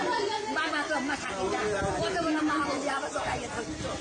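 A woman wailing and crying out in grief, her voice rising and falling without a break, with other voices around her.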